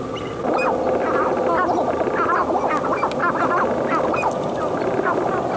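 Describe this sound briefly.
Sharp-tailed grouse calling: a few single short calls.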